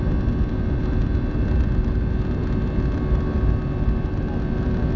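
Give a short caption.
Airbus A320 jet engines running at low taxi power, heard inside the cabin over the wing: a steady low rumble with several steady whining tones above it, unchanging in level as the airliner taxis.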